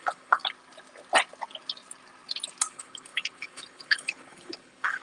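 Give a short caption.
Meat frying in a skillet, popping and crackling in scattered sharp pops.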